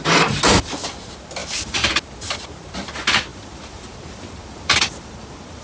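Scattered knocks, rustles and light clicks of a person moving about and handling things at a workbench, with one sharp knock about half a second in.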